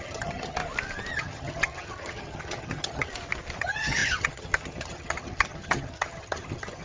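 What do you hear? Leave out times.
Running footsteps of a pack of runners on a tarmac track, including the camera wearer's own footfalls, as a dense patter of short ticks.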